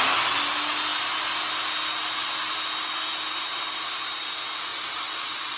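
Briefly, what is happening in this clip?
CNC router spindle running a 3/16-inch end mill through sheet metal.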